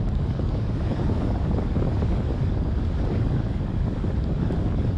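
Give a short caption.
Steady low wind rumble buffeting the microphone of a camera on a moving car, mixed with road noise.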